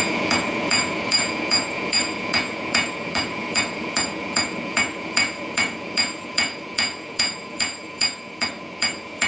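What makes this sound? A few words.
forging hammer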